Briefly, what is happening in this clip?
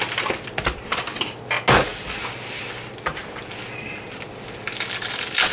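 Foil trading-card pack wrappers crinkling in the hands and being torn open, with scattered sharp crackles.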